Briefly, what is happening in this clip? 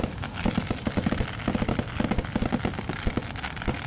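Kerala temple fireworks (vedikettu) going off in a dense, unbroken barrage.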